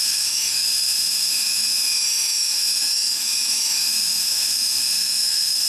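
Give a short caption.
Electric motors and twin coaxial rotors of a Volitation three-channel RC toy helicopter running with a steady high-pitched whine. The pitch dips briefly a few times.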